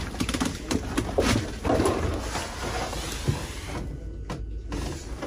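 Scattered knocks, clicks and rustles of someone searching around an old bedroom closet, with one sharper knock about two seconds in.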